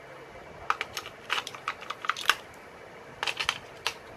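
Batteries being pushed into the plastic battery compartment of a toy drone's remote controller: a run of sharp plastic-and-metal clicks and rattles in small clusters as the cells snap against the spring contacts.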